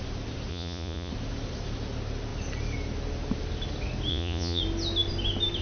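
Small birds chirping several times in the second half, over a steady low background rumble; a faint steady hum comes in about halfway through.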